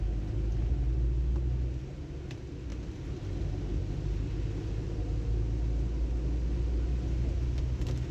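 Steady low rumble inside a moving car on a rain-soaked road: engine and tyre noise on the wet tarmac. It eases for about a second a couple of seconds in, then settles back.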